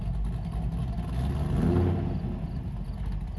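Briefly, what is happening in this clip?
Forged LS1 V8 in a 1986 Camaro IROC-Z, breathing through long-tube headers and a full 4-inch exhaust, idling and revved several times in quick blips that rise and fall.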